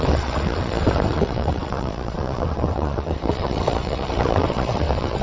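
Small waves breaking and washing up a sandy shore, a continuous fizzing surf, with wind buffeting the microphone as a steady deep rumble underneath.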